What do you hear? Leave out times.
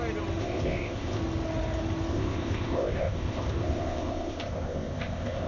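Sherp amphibious ATV running under way, heard from inside the cab: a steady engine and drivetrain whine over a low rumble.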